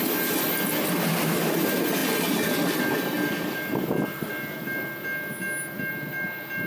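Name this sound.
train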